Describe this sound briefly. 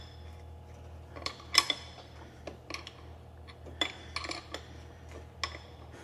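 Irregular metallic clinks and taps of hand tools and a puller being worked on an engine's crankshaft pulley.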